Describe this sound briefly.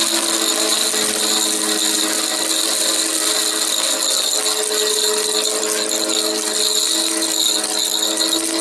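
Shark upright vacuum cleaner running steadily, its motor whining over a strong rushing hiss of air, with a dense crackle as dry granular debris and glitter are sucked up from the rug.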